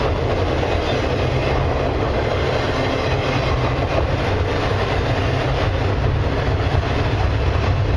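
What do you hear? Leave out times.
Double-stack intermodal container cars of a long freight train rolling past at steady speed: a continuous rumble of steel wheels on rail, with faint clicks throughout.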